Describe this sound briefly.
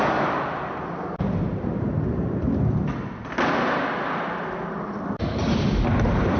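Skateboard wheels rolling on a smooth concrete floor.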